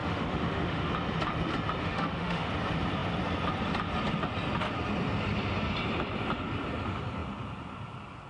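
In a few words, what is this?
steam train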